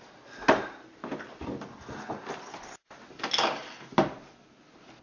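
Cardboard Sorry! board-game box being opened and its contents handled on a wooden table: about four sharp knocks and clatters with quieter scraping of cardboard between them.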